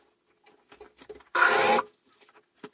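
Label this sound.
sewing machine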